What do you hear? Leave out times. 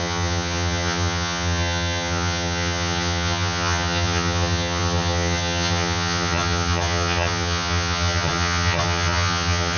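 Pan of tempe in sweet soy sauce simmering on a gas stove: a steady soft sizzle over a low hum, with a few faint clicks as shrimp go into the pan.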